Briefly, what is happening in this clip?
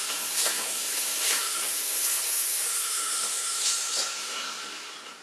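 Robot vacuum cleaner running.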